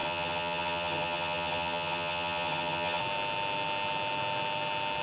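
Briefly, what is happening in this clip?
Steady electrical hum made of several constant tones.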